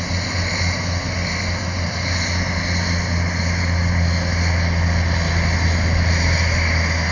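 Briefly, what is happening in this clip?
Turbine helicopters running on the ground.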